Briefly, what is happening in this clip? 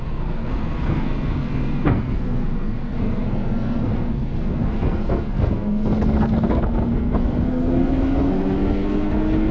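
Car engine running under heavy wind buffeting on the microphone.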